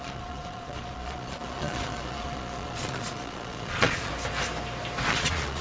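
Fingers rubbing and pinching cold butter cubes into flour in a glass bowl: soft, faint rustling and crumbling, with several sharper clicks and scrapes from about two and a half seconds in.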